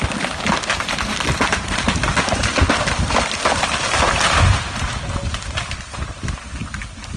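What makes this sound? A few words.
chainsaw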